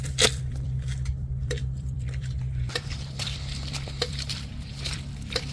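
Boots stepping through mud and dry grass, a crunching footstep every second or so over a steady low hum.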